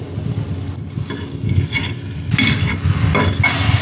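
A metal fork stirring and scraping a sticky sunflower-lecithin mixture around a hot stainless steel frying pan, over faint sizzling. Light scrapes at first, then several sharper metal-on-metal scrapes and clinks with a brief ring in the second half.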